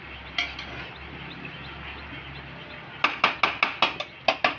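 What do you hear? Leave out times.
Metal spatula scraping and clanking against a metal kadhai while stirring shredded cabbage and potatoes.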